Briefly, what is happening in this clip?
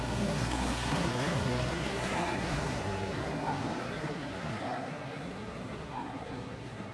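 City bus passing close in street traffic.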